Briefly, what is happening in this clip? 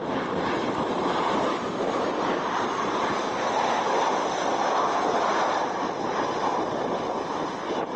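Jet airliner engines, a loud steady rushing noise that holds without clear rise or fall.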